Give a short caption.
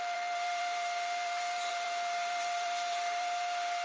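Arc welding on a steel dozer blade.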